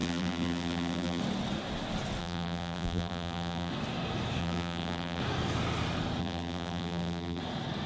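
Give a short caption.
Airbus A330 airliner's jet engines running at low taxi power, a steady rumble with a low hum that swells and shifts, over airport background noise.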